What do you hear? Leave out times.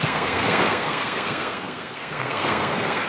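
Small ocean waves breaking and washing up a pebble beach.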